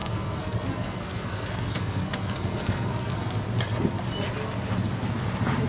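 Metal spatula and tongs clicking and scraping against a flat-top steel griddle as egg-coated buns are turned, a handful of sharp clicks over a steady low hum of background noise.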